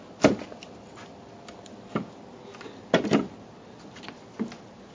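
A dead branch knocking against wooden deck boards as it is handled and bent to break it: a handful of sharp wooden knocks at uneven intervals, with quiet between.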